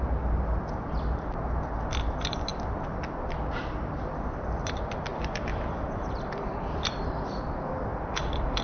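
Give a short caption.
Carrion crow's beak clicking and tapping on the feeder table and tray as it picks at pieces of shrimp, a scattering of short sharp clicks. Faint chirps of small birds and a steady low rumble run underneath.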